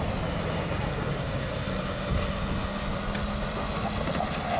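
Engine of a homemade three-wheeled all-terrain motor vehicle running steadily as it drives along.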